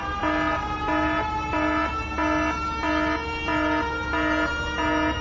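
Two-tone hi-lo alarm of a made-up emergency alert: two pitched tones swap back and forth about three times a second, then cut off suddenly near the end.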